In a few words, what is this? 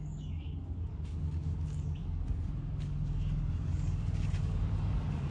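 birds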